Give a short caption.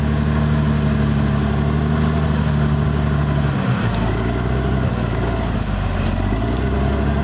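Caterpillar D6R XL bulldozer's diesel engine running loud and steady under load as it pushes rocky soil.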